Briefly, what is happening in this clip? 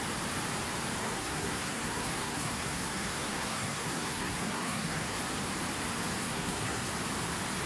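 Fast white-water river rushing over rocks in rapids, a steady unbroken rush of water.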